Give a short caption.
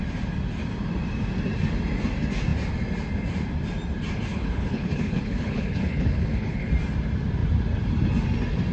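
A freight train of loaded container flatcars rolling past: a steady rumble of steel wheels on rail, with irregular clacks as the wheelsets cross rail joints and a faint high wheel whine at times.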